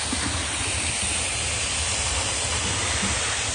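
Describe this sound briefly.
Mushrooms roasting on a very hot wood-stove top, their juices sizzling steadily as the heat drives the water out of them.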